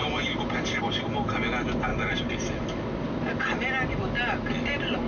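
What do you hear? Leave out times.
Voices speaking over a steady low rumble and a constant hum.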